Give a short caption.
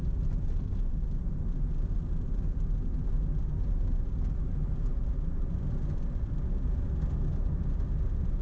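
Cabin noise of a Perodua Myvi 1.5 H hatchback on the move: a steady low rumble of engine, tyre and road noise.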